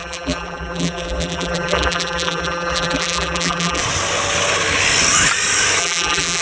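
Radio-controlled model cars racing on asphalt, their small motors whining and tyres hissing as they pass, growing louder in the second half, with one sharp tick about three-quarters of the way through.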